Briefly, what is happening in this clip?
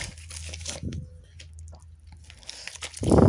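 A deck of tarot cards being shuffled by hand: an irregular papery rustling with small clicks of card edges.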